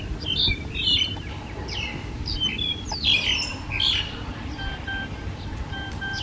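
Small birds chirping with many short, quick calls over a steady low background rumble. In the second half, two pairs of short, level whistled notes sound about a second apart.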